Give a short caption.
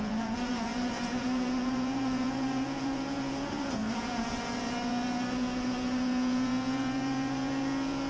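Rallycross car's engine heard from inside the cabin, running hard at high revs.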